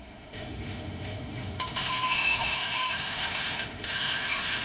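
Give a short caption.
Homemade drum coffee roaster running with a steady low hum.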